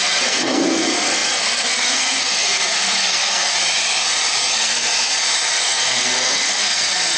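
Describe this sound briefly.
Hand-held hair dryer blowing steadily on the paper to dry wet watercolour paint, with the tone shifting slightly as it is moved along the sheet.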